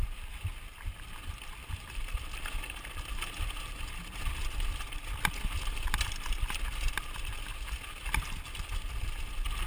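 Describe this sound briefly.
Wind buffeting the camera microphone over the tyre rumble and chatter of a mountain bike rolling down a dusty dirt singletrack, with occasional sharp clicks and rattles from the bike.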